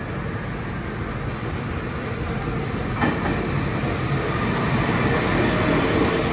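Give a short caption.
R68-series New York City subway train pulling into an underground station, its rumble growing steadily louder as it approaches and runs along the platform. The wheels clatter over the rail joints.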